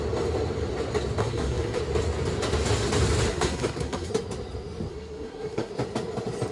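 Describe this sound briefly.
Kawasaki R211A subway car running along the track: a steady hum with the wheels clacking over rail joints and a few sharp clicks.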